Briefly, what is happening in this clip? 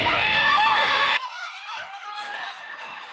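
Basketball game sounds on a hardwood court: sneakers squeaking and the ball bouncing.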